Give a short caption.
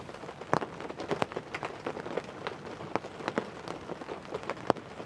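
Rain falling on the campsite. First, separate drops tap on a surface over a light patter.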